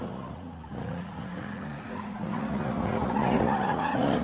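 Pontiac G8 doing donuts with its rear tyres spinning and squealing. The engine revs rise and fall again and again as the car slides round.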